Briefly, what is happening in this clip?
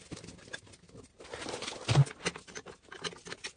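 Gloved hands refitting the filter bowl of an oil-boiler fuel-line filter onto its head: a run of small scrapes, rubs and clicks.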